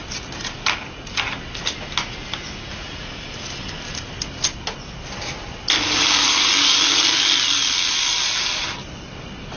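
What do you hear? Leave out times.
Electric angle grinder fitted with a sanding disc, clamped in a vise.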